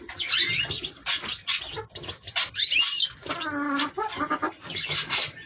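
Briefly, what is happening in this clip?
Aviary finches, European goldfinches and canaries, chirping and twittering with rapid high trills, mixed with lower-pitched calls at several points.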